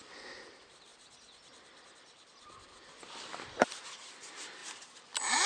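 A blade cutting into an irrigation pipe. After some quiet handling rustle and a single sharp click about four seconds in, a short scraping squeal comes near the end as the blade bites, and the blade turns out to be the wrong one for the cut.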